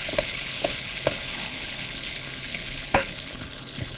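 Biryani filling frying in a pan with a steady sizzle while it is stirred, the utensil knocking against the pan about five times.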